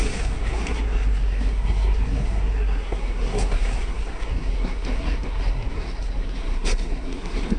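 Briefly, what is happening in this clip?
Cabin noise of a dual-mode vehicle (a converted Toyota Coaster minibus) driving on the road in bus mode: a steady low diesel engine drone and tyre noise, with a few short knocks and rattles.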